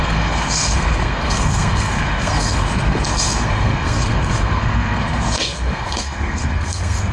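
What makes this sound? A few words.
training weapons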